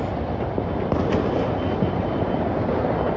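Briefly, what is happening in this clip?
A steady low rumble of outdoor city noise that swells now and then.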